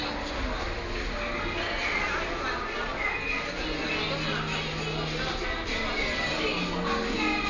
Tiantong Road, Shanghai - Shopping malls
Walking in the A small underground mall, Binaural recording, Zoom H6+ Soundman OKM II